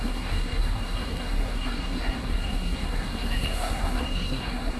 Zuoying, Kaohsiung - Waiting for the train passengers
Outside the high-speed rail station, Sony PCM D50 + Soundman OKM II